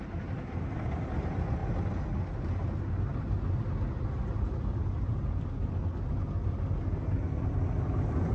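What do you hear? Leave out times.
Automatic car wash heard from inside the car: foam and water spraying onto the glass and body over a steady low rumble of the wash machinery.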